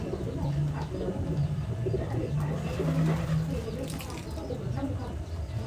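A bird cooing several times in low, drawn-out calls, with low voices in the background.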